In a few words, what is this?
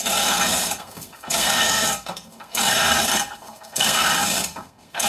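ratchet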